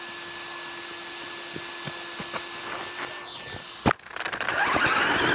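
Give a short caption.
Radio-controlled car's motor whining and revving, its pitch repeatedly rising and falling as the car speeds up and slows down.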